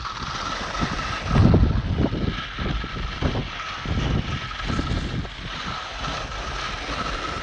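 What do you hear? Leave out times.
Wind buffeting a helmet camera's microphone in uneven gusts while skis hiss and scrape over the snow during a fast downhill run, with a steady faint high whistle underneath.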